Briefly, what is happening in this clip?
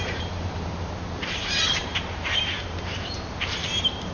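A flock of blackbirds calling from a tree.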